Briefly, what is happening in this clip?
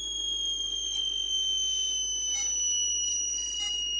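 Lathe drilling a wooden pen blank with a dull twist drill bit.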